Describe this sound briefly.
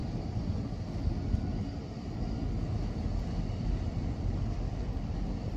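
Steady low engine rumble with water noise, close to a large container ship under way.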